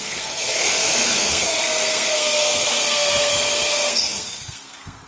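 Corded electric drill running steadily for about four seconds, driving a screw up through the ceiling board into its steel framing, then winding down. A short knock near the end.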